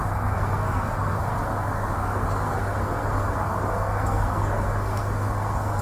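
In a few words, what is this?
road traffic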